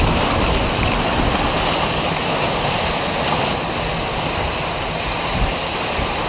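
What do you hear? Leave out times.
Hurricane-force wind and rain making a steady rushing noise with wind buffeting the microphone.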